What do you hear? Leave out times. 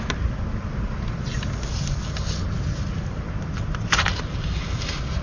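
Blue painter's tape being peeled off a fiberglass boat hull beneath a freshly caulked PVC splash rail, with short crackling rips several times over a steady low rumble.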